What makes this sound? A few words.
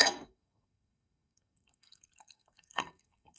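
ice cubes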